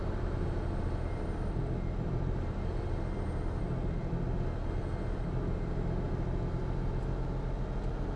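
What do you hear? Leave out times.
Western Star truck's diesel engine droning steadily in third gear with the splitter in direct, holding a fully loaded semi-trailer back on a long downhill, heard from inside the cab along with road noise.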